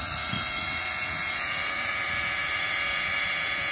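Small electric water transfer pump running steadily with an even whine, pumping water through a hose into an RV's fresh water tank.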